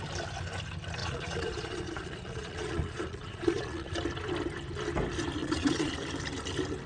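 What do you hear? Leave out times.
Water poured from a jug into the plastic coolant reservoir of a 2006 Ford F-150, filling the empty cooling system to find a leak: a steady splashing pour whose faint tone rises gently as it goes.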